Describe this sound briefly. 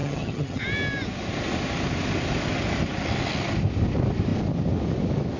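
Wind on the microphone and surf on a beach, with four-wheel drives running on the sand; the sound changes abruptly several times.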